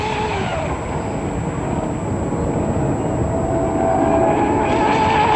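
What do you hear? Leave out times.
Vortex 24 RC boat's motor whining at speed, its pitch wavering.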